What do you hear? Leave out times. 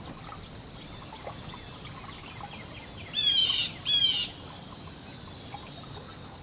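A steady high-pitched drone of insects.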